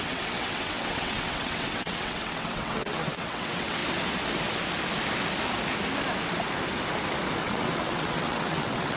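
Rushing water of a forest stream and waterfall: a steady, even hiss, with two brief dips about two and three seconds in.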